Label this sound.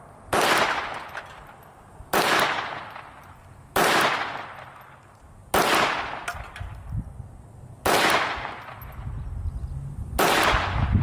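pistol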